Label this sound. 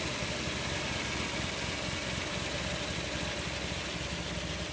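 car engine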